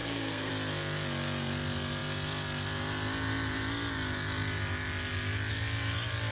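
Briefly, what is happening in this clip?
Pickup truck engine pulling a weight-transfer sled under heavy load.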